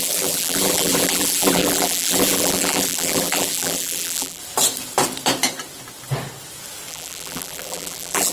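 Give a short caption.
Sliced shallots sizzling in hot oil in a stainless steel kadai, stirred with a metal spoon that scrapes the pan.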